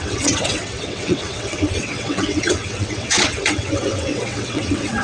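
Scattered light clicks and taps, the sharpest about three and a half seconds in, over a faint outdoor background.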